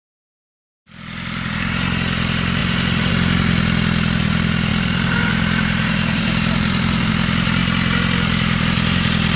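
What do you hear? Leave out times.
BMW S1000RR inline-four running through an Arrow titanium slip-on exhaust with the baffle still fitted. It idles steadily.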